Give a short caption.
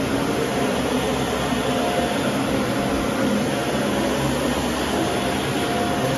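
Dyson ball upright vacuum cleaner running steadily while pushed over carpet, with a faint whine that comes and goes.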